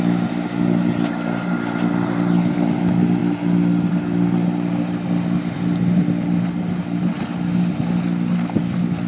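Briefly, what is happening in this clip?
Boat engine running at a steady pitch, with wind on the microphone and the wash of choppy water.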